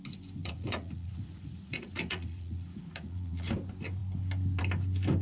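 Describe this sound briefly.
A ratchet wrench clicks, with sharp irregular metal clinks, as the bolts of the conveyor roller's bearing housing are worked loose to take out a worn-out bearing.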